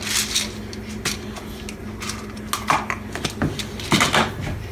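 Scattered light clicks and taps of things being handled on a kitchen counter, the loudest cluster a little after four seconds, over a steady low hum.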